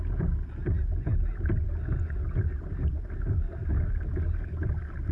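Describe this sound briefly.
Water slapping and sloshing irregularly against a Hobie Outback fishing kayak's hull, with wind rumbling on the microphone.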